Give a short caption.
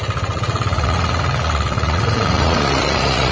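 An engine idling steadily, a low pulsing hum, over outdoor background noise.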